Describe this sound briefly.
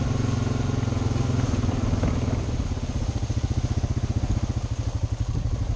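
2007 Honda Rancher 420 ATV's single-cylinder four-stroke engine running as it rides.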